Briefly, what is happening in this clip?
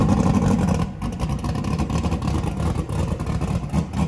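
Turbocharged V8 in a Ford pickup, newly converted to run on methanol, running after a warm restart.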